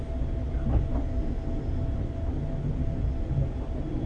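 JR 211 series 5000-subseries electric multiple unit running along the line, heard from inside the car: a steady low rumble of wheels on rail and running gear, with a faint steady tone above it.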